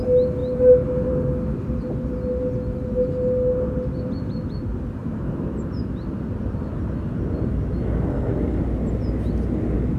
Trams wheels slowly negotiating this tight curve often moan, squeal or screech as they rumble round. It depends on their speed, the weather and temperature and the type of tram. Older one seem more likely to make these sounds but sometime the new one also. This sound can be heard some distance away, from up the nearby hillside for example and is a sonic feature of the area.